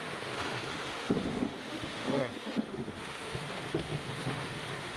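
Heavy rain pouring down as a steady, dense hiss, with wind noise on the microphone.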